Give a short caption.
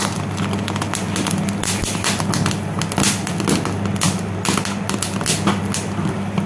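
Corn cob roasting over a gas burner's flame.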